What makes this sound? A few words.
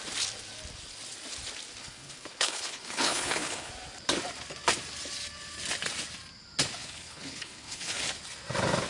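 machete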